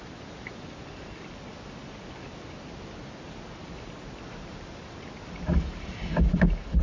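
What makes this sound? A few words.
kayak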